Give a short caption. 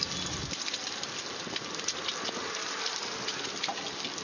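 Oil sizzling on a flat iron griddle as sliced boiled eggs and onion fry, with many scattered crackling ticks.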